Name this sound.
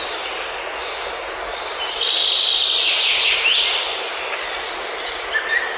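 birds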